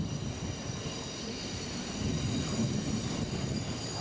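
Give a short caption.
A DDm car-transport wagon being shunted slowly over a curved siding: a steady low rumble of rolling wheels.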